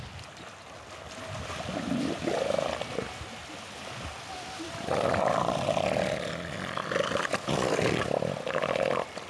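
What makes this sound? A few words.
elephant seal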